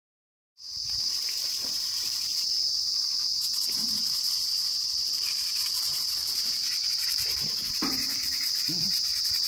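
Insects trilling steadily at a high pitch, cutting in abruptly about a second in, with a few faint scrapes and knocks from hands working on a steel frame.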